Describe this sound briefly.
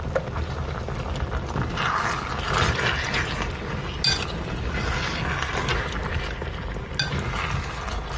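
Home-kitchen cooking sounds.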